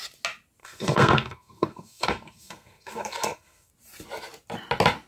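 Wooden parts of an embroidery frame knocking and scraping against each other as they are handled and fitted together, in irregular clatters with the loudest knock about a second in.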